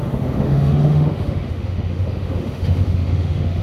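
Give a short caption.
Engines and exhausts of several classic and sports cars driving off one after another, a loud, deep rumble throughout.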